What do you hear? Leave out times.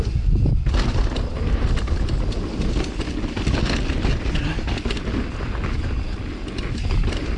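Mountain bike descending a dirt trail at speed: a continuous low rumble of wind buffeting and tyres rolling on dirt, broken by frequent knocks and thumps as the bike rattles over bumps and lands small jumps.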